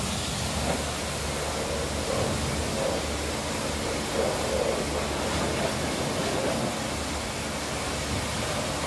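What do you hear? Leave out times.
Pressure-washer lances blasting water onto a car's body.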